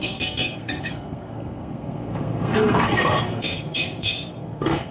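Metal spoon clinking and scraping against an aluminium pot as cooked basmati rice is stirred: a quick run of clinks at the start, then a few more scattered knocks.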